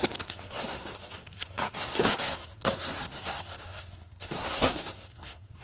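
Cardboard shipping box being opened by hand: irregular rustling, scraping and tearing of cardboard flaps, in short bursts several times.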